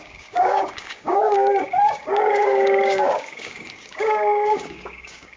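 Dogs baying in about five separate drawn-out calls, the longest a little past the middle lasting about a second: hunting dogs baying at a cornered raccoon.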